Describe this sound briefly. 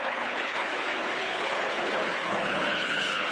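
A pack of street stock race cars racing on a short oval, their engines loud and continuous, swelling and falling in pitch in waves as the field comes past.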